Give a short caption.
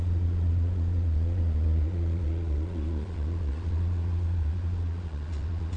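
Steady low rumble of a standing diesel passenger train idling at the platform.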